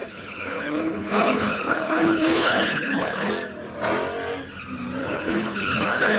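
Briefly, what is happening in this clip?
Cars doing donuts: an engine held at high revs with tyres squealing.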